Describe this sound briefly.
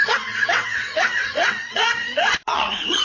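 Snickering laughter.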